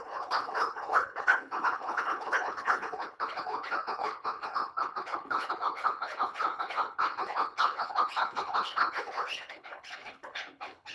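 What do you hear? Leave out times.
Caged chukar partridge calling.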